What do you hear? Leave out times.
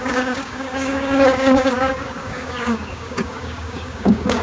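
Honey bees buzzing in flight around a freshly installed hive.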